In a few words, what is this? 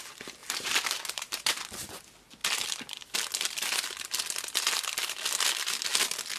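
plastic bag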